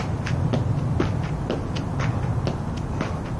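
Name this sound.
jump rope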